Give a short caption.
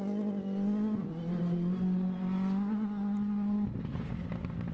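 A World Rally Car's engine is driven hard on a gravel stage: it revs up through the gears with quick repeated upshifts.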